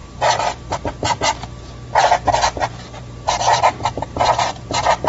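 Black felt-tip marker writing on lined notebook paper: a faint series of short, irregular strokes.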